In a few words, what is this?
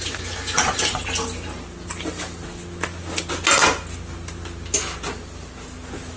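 running water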